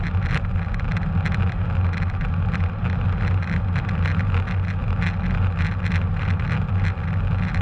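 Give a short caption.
Wind rumble and rolling road noise picked up by a GoPro action camera on a moving bicycle, with frequent small clicks and rattles throughout.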